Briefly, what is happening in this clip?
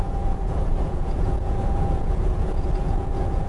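Semi truck cruising at highway speed, heard inside the cab: the diesel engine and road noise make a steady low rumble, with a faint steady whine above it.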